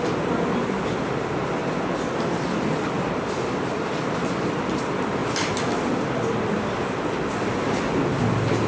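Steady classroom background noise with a short sharp click about five and a half seconds in.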